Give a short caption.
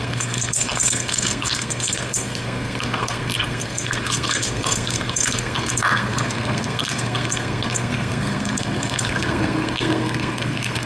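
Toy poodle eating dry kibble from a bowl: quick irregular crunching and chewing, with small clicks of kibble and teeth against the bowl.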